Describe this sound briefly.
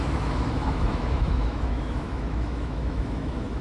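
Steady outdoor noise with a heavy, fluttering low rumble: wind buffeting the microphone over the general hum of the city.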